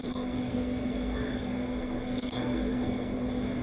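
Computer mouse clicking twice, each a quick pair of ticks, about a quarter second in and again about two and a half seconds in, over a steady low hum. The clicks toggle layer visibility in Photoshop.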